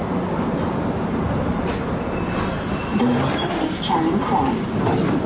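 London Underground Bakerloo Line tube train running at speed, a steady heavy rumble of wheels on rail, with a brief thin wheel squeal a little past the middle.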